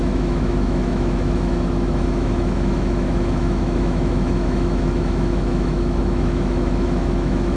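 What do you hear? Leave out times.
Inside an MBTA RTS transit bus.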